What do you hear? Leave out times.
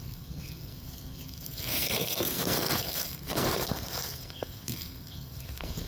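Irregular rustling, crackling and tearing of leaves and plant stems handled by hand, in short bursts.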